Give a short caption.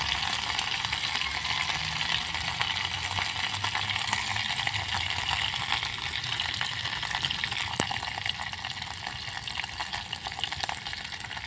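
Chilli paste, shallots and garlic sizzling in hot oil in a clay pot, a steady crackling hiss.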